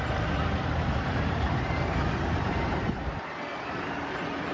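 Fordson Super Dexta's three-cylinder diesel engine running as the tractor drives past close by. The heavy low rumble drops away suddenly about three seconds in as it moves off, leaving the lighter sound of the other vintage tractor engines following in line.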